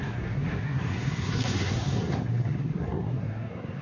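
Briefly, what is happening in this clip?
Motorcycle engine running as the bike rides along a street, heard from on the bike itself. The rumble swells and eases a little as the bike speeds up and slows.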